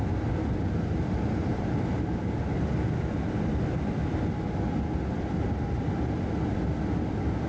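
Steady running noise of a Mercedes-Benz O-500RSD double-decker coach under way, its engine drone and road rumble heard inside the upper-deck cabin.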